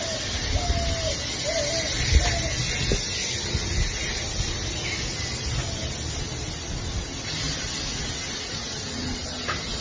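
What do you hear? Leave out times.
Aerosol can of coconut oil spraying in a steady hiss.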